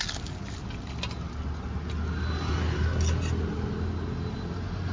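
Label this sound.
traffic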